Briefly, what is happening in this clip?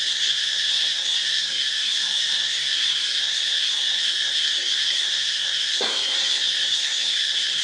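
Steady, high-pitched chorus of insects, an even drone without breaks.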